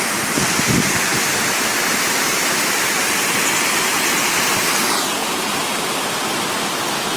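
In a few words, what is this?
waterfall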